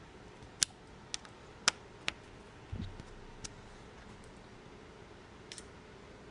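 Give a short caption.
Scattered sharp metallic clicks and taps from the lathe's tool post as its screws are tightened with a hex key and tools are handled, over a faint steady hum.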